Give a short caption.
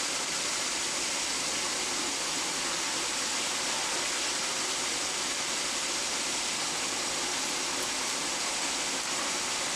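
Diced eggplant and onion frying in hot oil, just added to the pot: a steady sizzle with a few sharper crackles.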